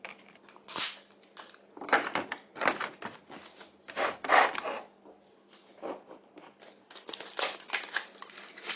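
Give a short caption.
Packaging being handled during grocery unpacking: plastic yogurt pots and bottles knocking and clacking into a clear plastic storage bin, with cardboard multipack sleeves crinkling and tearing, in irregular bursts of clicks and rustles.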